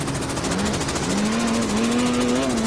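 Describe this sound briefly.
Helicopter rotor and engine noise with an off-road race truck's engine below.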